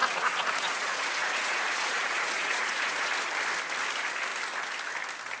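Audience applauding, with a little laughter at the start; the clapping stays steady and then dies away near the end.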